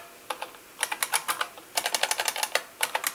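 Typing on a computer keyboard: a few scattered key clicks at first, then a quicker run of keystrokes from about a second in.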